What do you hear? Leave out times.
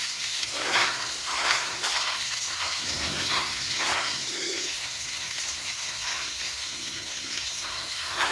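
Chicken pieces frying in hot oil in a metal wok: a steady sizzle.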